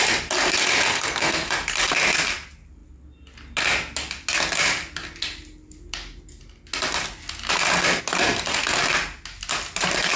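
A homemade shaker rattle being shaken in four bursts of dense rattling, each two to three seconds long, with short pauses between.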